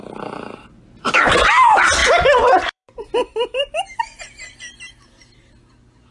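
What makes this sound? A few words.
laughter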